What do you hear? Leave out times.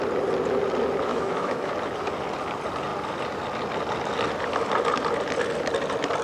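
Model garden-railway train rolling past on its track.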